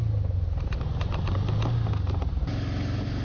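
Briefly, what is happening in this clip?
Motorcycle engine running, its pitch rising and falling as the throttle changes, with a few abrupt jumps in the sound.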